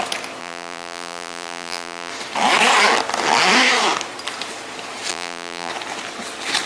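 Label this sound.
zipper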